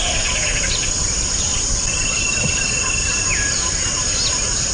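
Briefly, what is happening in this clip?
Steady rain falling and dripping, under a constant high insect drone.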